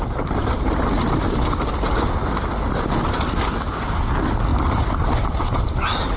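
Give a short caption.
Mountain bike descending a downhill trail at speed: a steady rush of wind on the microphone and tyres on dirt, with the bike rattling and many sharp knocks from rocks and tyre-and-rim strikes.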